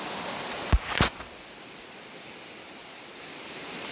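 Two sharp knocks about a second in, a quarter of a second apart, over a steady high-pitched insect trill.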